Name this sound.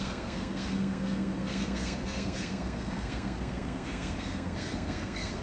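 birds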